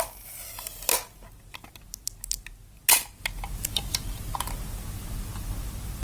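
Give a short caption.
Fingers and nails handling a clear plastic sticky-tape dispenser.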